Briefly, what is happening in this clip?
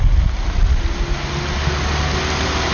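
Convoy of SUVs and minivans with engines running as they pull away on a wet, slushy road: a steady low engine rumble.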